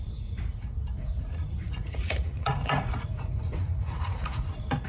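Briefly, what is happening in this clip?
Scattered light clicks and taps of hard objects.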